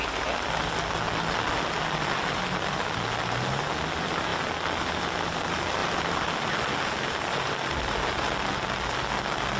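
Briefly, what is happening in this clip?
Heavy rain falling steadily, an even hiss throughout, with a low hum underneath through most of it.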